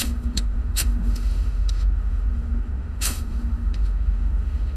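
A knife blade scraping in a few short, sharp strokes at uneven intervals, the longest about three seconds in, over a steady low rumble.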